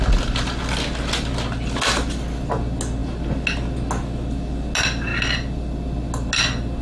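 A fork clinking and scraping against a glass mixing bowl as filling is scooped out, a string of separate light clinks with the sharpest about one and a half seconds in.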